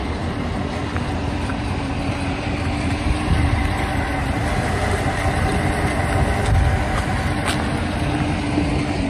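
5.3 L V8 of a GMC Sierra 1500 pickup idling steadily, with a low rumble of wind on the microphone and a couple of brief low bumps.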